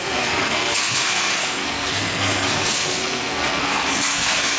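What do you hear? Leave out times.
Automatic rebar mesh welding machine running through its cycle.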